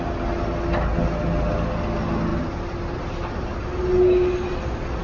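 Heavy road traffic crawling in a queue: truck and car engines running at low speed with a steady rumble. A short horn toot sounds about four seconds in.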